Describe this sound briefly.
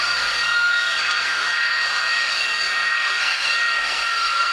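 Jet engine of a CSX rail jet snowblower running steadily: a constant high-pitched turbine whine with several tones over a rushing blast, blowing snow off the track.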